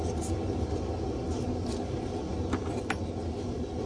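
A steady low background rumble, with a few faint light clicks of small paper strips being handled and snipped with small scissors.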